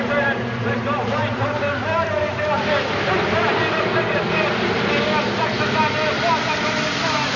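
Several speedway sedan engines run together as the pack races around a dirt oval, their overlapping pitches rising and falling as the drivers get on and off the throttle.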